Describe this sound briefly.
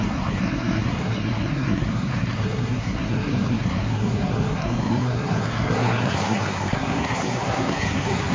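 Helicopter in flight.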